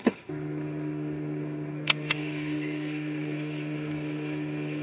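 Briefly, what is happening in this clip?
A motor runs steadily with a low, even hum of unchanging pitch.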